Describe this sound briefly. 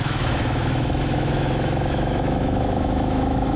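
Royal Enfield Meteor 350's 349 cc single-cylinder engine and exhaust running at a steady cruise, heard from the rider's seat.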